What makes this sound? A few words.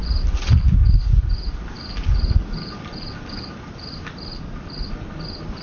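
cricket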